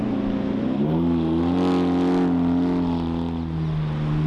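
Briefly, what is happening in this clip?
Supercar engines in street traffic, cut from car to car: a Lamborghini Murciélago's V12 revving.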